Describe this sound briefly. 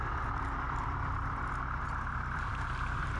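Kayak-mounted electric trolling motor running at a steady speed: a constant, unchanging drone with a low hum beneath it.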